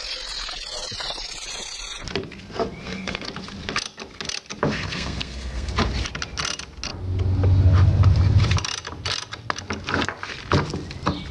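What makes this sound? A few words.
scrubbing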